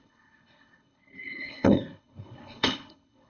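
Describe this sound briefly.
A domestic cat meowing.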